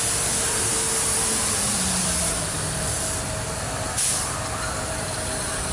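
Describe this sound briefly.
Loud, steady street noise of a crowd's voices mixed with vehicles going by, including a truck passing close below.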